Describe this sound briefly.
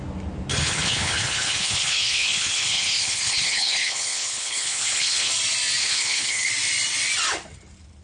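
Worx mini circular saw ripping plywood, with an ice pick wedged in the kerf to keep the blade from binding: a low hum and a few light clicks.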